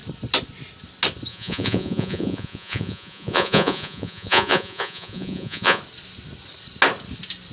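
Hand hammer with a wooden handle striking a precast concrete pile, sharp blows about once a second, cracking the concrete apart as the pile is cut.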